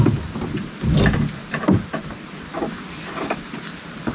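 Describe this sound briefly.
Ratchet tie-down strap being released and worked loose from the boat.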